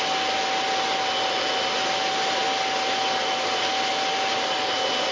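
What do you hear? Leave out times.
Two vacuum cleaner motors, an Electrolux UltraFlex and a Kirby G2000 Gsix, running together with a loud, steady whine while their hoses draw against each other through a short piece of pipe.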